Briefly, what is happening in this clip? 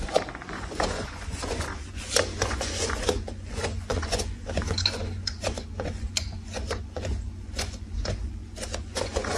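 Wooden floor creaking and crackling under slow barefoot steps: a dense, irregular run of small clicks and creaks.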